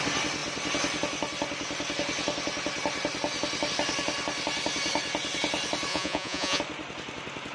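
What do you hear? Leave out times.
Mobile circular sawmill running, its engine and large spinning blade steady throughout.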